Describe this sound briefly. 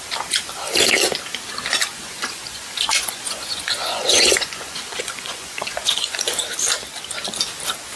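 Close-miked eating of rice-cake dumpling soup: chewing, with a plastic spoon clicking and scraping against a glass bowl.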